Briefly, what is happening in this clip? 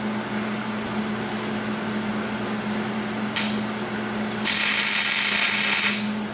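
MIG welder laying tack welds on sheet steel.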